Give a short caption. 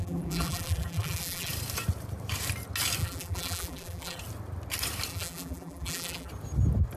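Shovel scraping and stirring through a pit of burnt-down wood coals, the charcoal clinking and rustling in spells.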